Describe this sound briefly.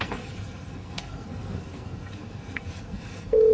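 Telephone ringback tone of an outgoing call ringing unanswered, heard through a phone on speaker.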